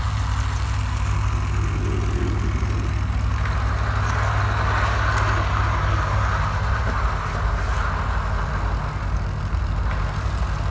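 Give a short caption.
Model train running on garden track, a BR 2-8-0 locomotive hauling coaches.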